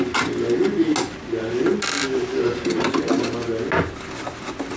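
Sharp metallic clicks and clinks from handling an aluminium LED street light housing and a screwdriver, with a short scrape about two seconds in and the loudest click just before four seconds.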